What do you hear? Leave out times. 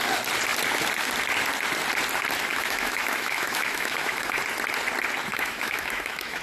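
Audience applauding.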